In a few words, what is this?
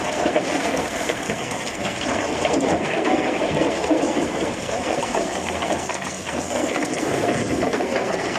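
concrete mixer truck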